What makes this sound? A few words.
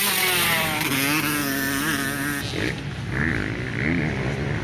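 dirt bike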